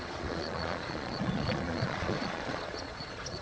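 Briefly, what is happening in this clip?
African elephant bulls wrestling in a waterhole, water sloshing and splashing around their bodies.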